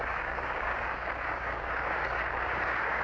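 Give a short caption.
Audience applauding steadily.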